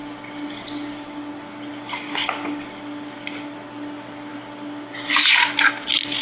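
Paper pages of a thin paperback picture book being turned and handled: a few faint paper sounds, then a run of quick rustles and flaps from about five seconds in. A faint steady hum lies underneath.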